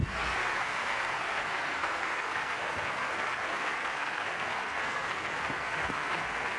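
Large audience applauding steadily, opened by one sharp bang just at the start.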